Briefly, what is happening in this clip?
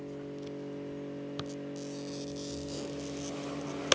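A glass cutter working a small scrap of greenhouse glass.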